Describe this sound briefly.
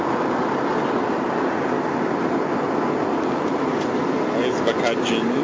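Steady cabin noise of a jet airliner in flight, heard from a window seat inside the cabin: a constant, even roar with a faint hum running through it.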